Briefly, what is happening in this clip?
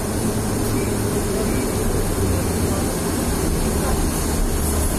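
Rail vehicle running with a steady rumble.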